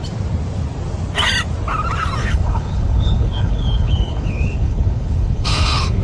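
Goat-like bleating calls: a few short calls and a quickly falling one, then a long, high call near the end, over a low steady rumble.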